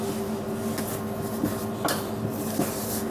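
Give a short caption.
A steady machine hum with several tones runs throughout.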